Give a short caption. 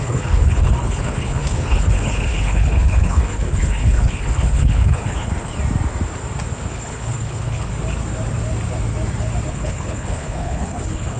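Evening outdoor ambience: scattered bird chirps and calls over a steady, high insect hum.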